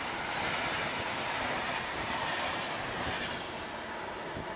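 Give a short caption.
Passenger coaches rolling past on the rails, a steady rumbling rush with a few sharp wheel clacks.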